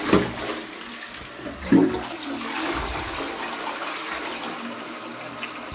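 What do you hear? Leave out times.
Toilet flushing.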